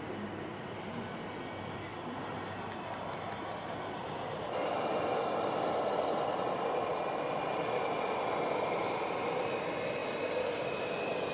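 Radio-controlled model trucks running, a steady mechanical truck-like drone with a few held tones over the din of a busy hall; it turns louder and changes about four and a half seconds in.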